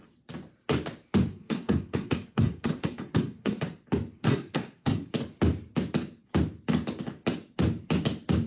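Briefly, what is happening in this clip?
Tap shoes striking a board in quick, rhythmic tap-dance steps.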